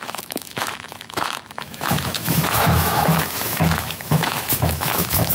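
Footsteps walking, faint, beginning about two seconds in at roughly two steps a second.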